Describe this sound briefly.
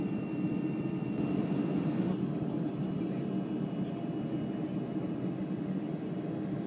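Steady jet-engine and airflow noise inside the cabin of a Boeing 737-500 in its climb, from its CFM56-3 turbofans, with a faint high steady whine above it.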